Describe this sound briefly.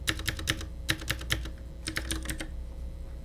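Typing on a computer keyboard.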